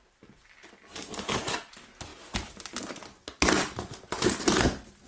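Clear packing tape being torn off a large cardboard shipping box and the cardboard flaps pulled open: crackling rips of tape and cardboard rustling, with the sharpest, loudest rips about three and a half and four and a half seconds in.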